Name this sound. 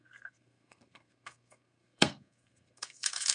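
card pack wrapper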